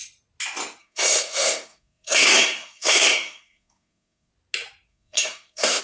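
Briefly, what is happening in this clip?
Handling noises.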